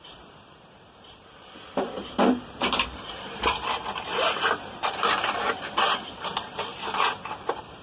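A cardboard matchbox being handled and its drawer slid open, heard as an irregular run of scrapes and clicks, the sharpest about two seconds in.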